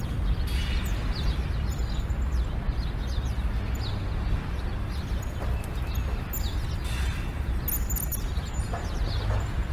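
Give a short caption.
Street ambience: a steady low rumble of traffic, with small birds chirping in short high notes scattered throughout.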